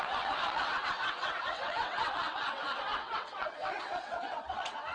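A live audience laughing together, many voices at once, right after a punchline.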